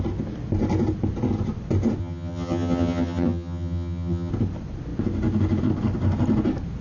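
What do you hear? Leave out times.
Fine-tip permanent marker scratching rapid short strokes on a canvas board, in bursts with brief pauses.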